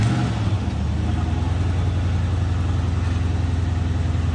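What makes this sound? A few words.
truck engine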